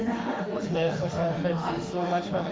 Ein Bild macht durch, Der Kanal, Weisestr. - Ein Bild macht reden, Der Kanal, Weisestr. 59
Samstag Abend. Nach 24 Stunden hängt das Triptychon. Es dringt von der Wand durch das Schaufenster auf die Straße. Die Gäste kommen. Das Bild macht reden.
Deutschland, European Union